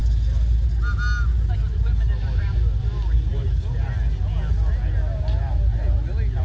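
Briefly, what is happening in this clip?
1967 Chevrolet El Camino's engine running as the car pulls slowly away, with wind gusting on the microphone. Crowd chatter follows as the engine fades.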